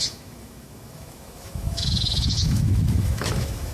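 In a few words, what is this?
animal call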